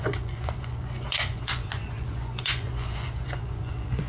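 Beats on-ear headphones being handled and put on: a few sharp clicks and knocks, the loudest about one and a half seconds in and another just past two and a half seconds, over a low steady hum.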